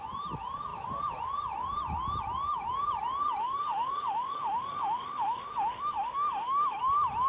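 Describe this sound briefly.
Vehicle siren in a fast yelp.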